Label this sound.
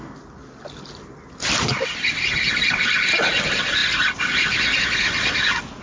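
fishing reel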